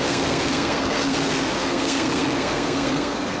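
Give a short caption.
A CSX freight train's cars rolling past at close range: loud, steady wheel-on-rail noise with occasional clicks.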